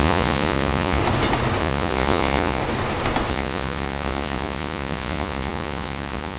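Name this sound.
train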